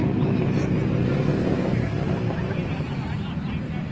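Low steady rumble of idling motorcycle engines, slowly fading, under the indistinct chatter of a crowd.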